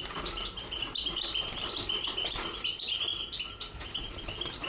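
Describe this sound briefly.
Black-headed European goldfinches twittering: many short, high chirps repeating throughout.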